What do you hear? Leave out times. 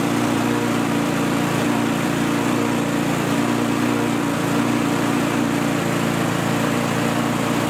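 Petrol rotary lawnmower engine running steadily while it warms up. It is not running quite evenly, which the owner puts down to the carburettor's diaphragm and gasket perhaps not sealing well against the tank.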